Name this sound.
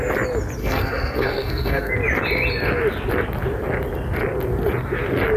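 pigeon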